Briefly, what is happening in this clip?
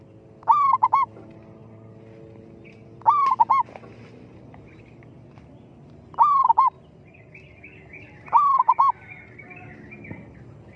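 Caged male zebra dove (merbok) used as a decoy, cooing.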